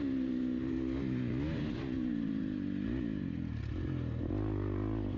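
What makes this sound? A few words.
dirt bike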